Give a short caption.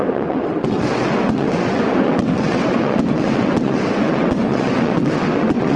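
Aerial fireworks display: a dense, unbroken barrage of bangs and crackling bursts.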